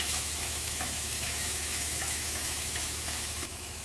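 Octopus pieces sizzling in oil in a nonstick frying pan while being stir-fried with wooden chopsticks, with a few light clicks of the chopsticks against the pan. Near the end the stirring stops and the sizzle gets quieter.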